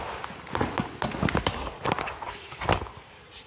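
Footsteps: a run of faint, irregular knocks between about a half and two and a half seconds in.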